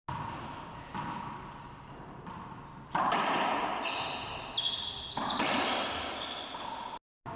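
Racquetball rally: the rubber ball cracking off racquets and the court walls, each hit echoing in the enclosed court. Quieter hits come first, then three loud ones a little past halfway.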